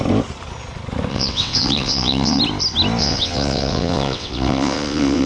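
Dirt bike engines revving in short bursts, the pitch rising and falling with each blip of the throttle, after a brief lull about half a second in. A bird sings a run of quick high chirps over the engines about one and a half seconds in.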